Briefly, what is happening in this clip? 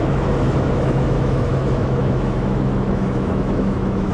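Boat engine running at speed with the hull planing across choppy water, wind rushing over the microphone and water hissing past.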